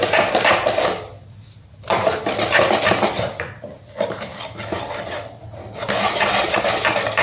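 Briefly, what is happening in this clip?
A wire whisk beating thick chocolate cake batter in a bowl: fast, rapid clicking strokes of the wires against the bowl. The beating comes in several long runs with short breaks between them.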